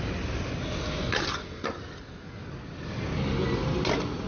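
Stunt scooter knocking against concrete, with two sharp knocks about one and one and a half seconds in and a third near the end as the deck and wheels hit the ledge, over the low rumble of the wheels rolling on pavement.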